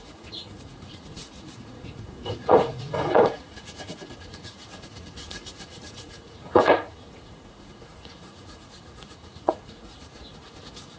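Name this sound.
wood knocking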